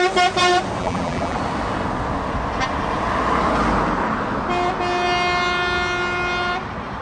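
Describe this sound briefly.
Heavy trucks driving past at road speed, their engines and tyres making a steady traffic noise. Truck horns sound over it.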